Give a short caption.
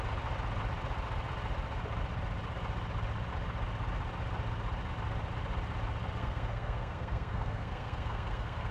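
An engine running steadily at idle.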